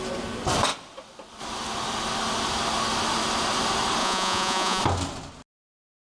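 Ultrasonic welding machine cycling: a loud sharp clunk about half a second in, then a steady hiss that builds up and holds for about three seconds, ending in a second clunk before the sound cuts off.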